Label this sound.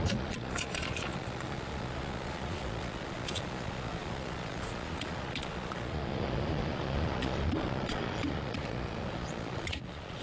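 machete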